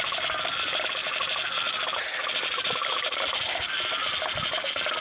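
Steady background chorus of small calling animals: a dense, rapid ticking high up, with short repeated calls lower down. A brief hiss comes about two seconds in.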